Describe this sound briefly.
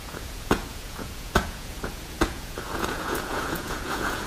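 Long natural fingernails scratching the leather cover of a manicure cushion.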